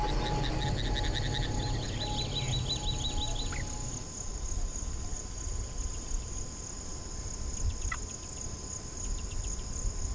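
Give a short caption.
Forest nature ambience: insects trill steadily and high-pitched throughout.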